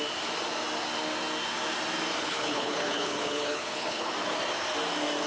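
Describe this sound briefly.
Hushtone upright vacuum cleaner running on its low power setting over olefin carpet.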